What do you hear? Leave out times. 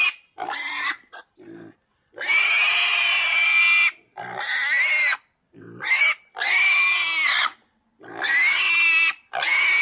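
Domestic pig squealing over and over.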